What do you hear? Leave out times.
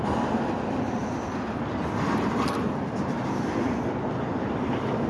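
Freight train tank cars rolling through a grade crossing, shoved from behind by an EMD switcher with the locomotive not leading: a steady rumble of wheels on rail.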